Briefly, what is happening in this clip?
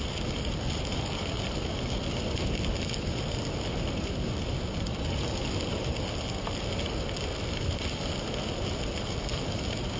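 Bicycle tyres rolling on a crushed-stone trail, with wind noise on the microphone: a steady low rumble and a few faint ticks.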